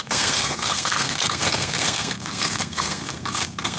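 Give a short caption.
Rubbish crinkling and rustling as it is handled by hand, in irregular bursts with sharp crackles.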